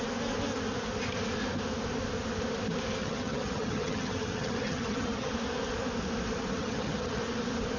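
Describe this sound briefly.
A honeybee colony in an open hive buzzing as a dense, steady hum.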